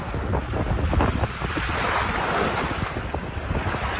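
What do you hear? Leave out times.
Water rushing and splashing along the hull of a sailboat under sail, a 1988 O'Day 322, with heavy wind buffeting on the microphone.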